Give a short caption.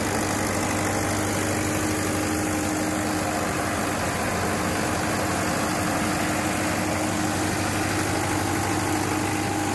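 Kohler 80ROZS generator's water-cooled Deutz diesel running steadily at its governed 1500 rpm, a constant drone with a steady hum.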